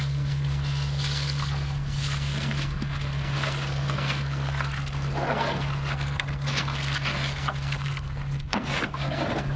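Small outrigger boat's engine running at a steady low drone, with a rushing hiss of wind and water over it.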